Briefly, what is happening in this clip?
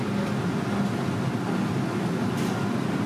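Steady noise of a commercial kitchen's wok burners and exhaust hood fans running, with a few faint clinks.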